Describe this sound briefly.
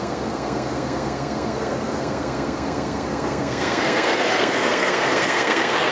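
Steady running noise of a moving bus.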